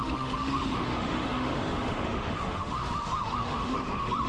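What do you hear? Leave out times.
Police motorcycle's siren on a fast, steady warble, over the bike's own engine, whose pitch rises and falls with the throttle during a high-speed run.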